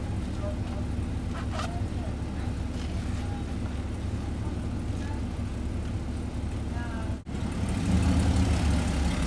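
Car engine idling steadily, heard from inside the cabin, with a brief dropout about seven and a half seconds in.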